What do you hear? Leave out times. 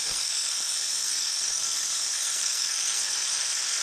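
Makita cordless brushless circular saw running steadily as it cuts through large PVC pipe, with a high whine.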